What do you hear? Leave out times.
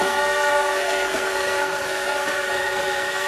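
Large-scale model train's whistle sounding as the train runs.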